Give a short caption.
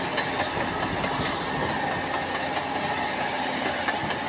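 Crawler bulldozer working: its diesel engine runs steadily under load while its steel tracks clank.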